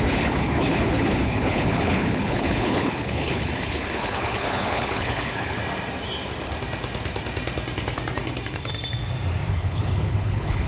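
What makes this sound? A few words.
train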